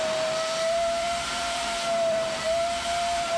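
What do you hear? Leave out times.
Wap GTW12 wet-and-dry vacuum's motor running with a steady whine, used as a carpet extractor to suck rinse water out of an upholstered bed base.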